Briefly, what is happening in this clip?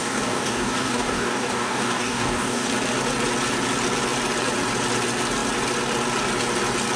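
Sunbeam MixMaster Heritage Series stand mixer running steadily, its 350-watt motor humming as the twin standard beaters churn thick creamed butter-and-sugar cookie batter in a stainless steel bowl.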